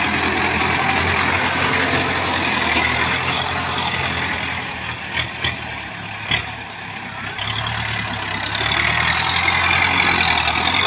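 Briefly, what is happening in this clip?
Ford 6600 tractor's three-cylinder diesel engine running under load as the tractor drives and pushes soil with a front dozer blade.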